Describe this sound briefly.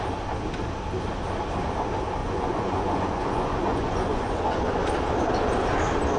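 Seibu 30000 series electric train running along the line, heard from inside a motor car: steady wheel-and-rail running noise with a few faint clicks, growing gradually louder.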